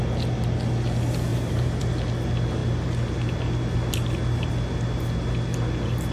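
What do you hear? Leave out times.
Steady low background hum with a few faint clicks.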